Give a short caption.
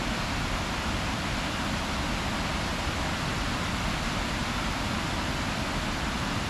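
Waterfall rushing steadily, a continuous dense roar of falling water.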